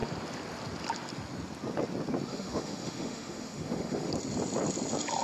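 Water splashing and sloshing in irregular bursts, with wind buffeting the microphone.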